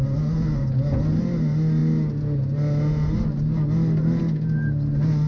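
Rally car engine driven hard at high revs, its pitch dipping and climbing again a few times as the throttle and gears change, with a couple of short high chirps near the end.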